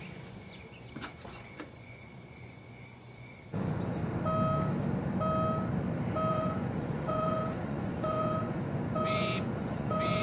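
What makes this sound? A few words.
seat belt chime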